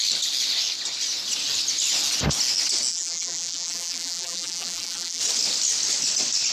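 A roost of swiftlets chattering in a dense, continuous high twitter, fading out near the end. A single sharp click cuts through about two and a half seconds in.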